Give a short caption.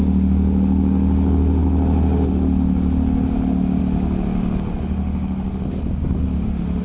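A ferry's diesel engine running steadily at cruising speed, a loud low hum with a deeper drone under it, heard on board along with the wash of the water.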